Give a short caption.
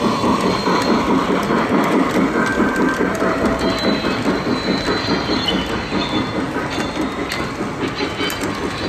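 O-gauge model freight train cars rolling by on three-rail track, wheels clattering in a fast rhythm over the rail joints and turnout, growing gradually fainter as the train passes.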